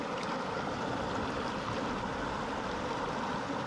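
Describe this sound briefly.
Shallow, rocky mountain creek running over stones, a steady rush of water.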